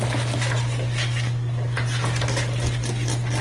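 African crested porcupine chewing its food: irregular soft crunches and clicks over a steady low hum.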